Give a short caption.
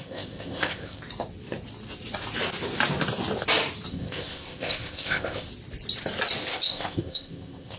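Chihuahua chewing a hand-fed treat: scattered small crunches and clicks.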